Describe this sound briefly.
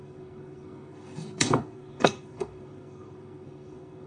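Cubed butter tipped from a ceramic bowl into a dark pan.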